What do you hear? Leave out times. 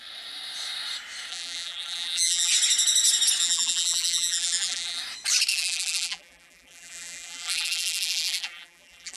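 Baby sun conures and cockatiels begging for hand-feeding formula.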